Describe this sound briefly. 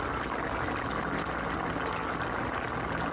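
Chicken stew simmering in a pan, its liquid bubbling at a steady boil: a continuous, even crackle of many small bursting bubbles.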